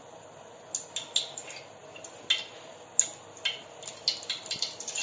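Cooking oil being poured into a hot metal kadai and crackling, with sparse sharp ticks and pops from about a second in that grow thicker toward the end as the oil heats.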